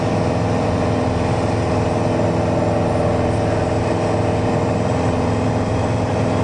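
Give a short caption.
Single-engine Mooney's piston engine and propeller droning steadily in flight, heard from inside the cabin.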